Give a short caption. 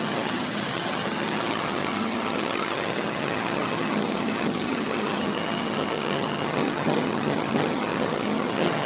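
R160 subway train pulling out of the station: a steady electrical hum from the standing cars.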